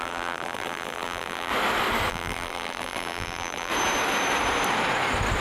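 Steady street traffic noise as an articulated diesel city bus, a New Flyer D60HF with a Detroit Diesel Series 50 engine, drives away among taxis and cars.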